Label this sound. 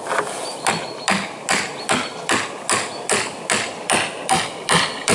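hammer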